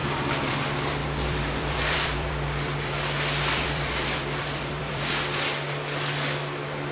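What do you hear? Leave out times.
Clear plastic bag rustling and crinkling as it is handled, in several short bursts, over a steady mechanical hum.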